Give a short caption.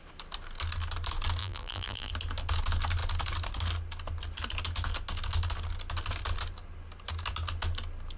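Typing on a computer keyboard.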